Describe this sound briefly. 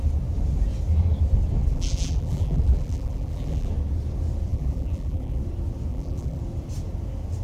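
Cabin noise inside a moving ЭГ2Тв Ivolga electric train.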